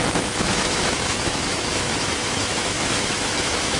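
Steady hissing of a gas stove burner with a lidded pot of water and couscous simmering on it, with a faint steady hum and a few light ticks.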